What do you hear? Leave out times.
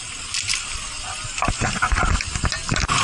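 Wind and road noise on a bicycle-mounted microphone during a road ride, broken by a few short, loud warbling voice-like calls and some sharp clicks.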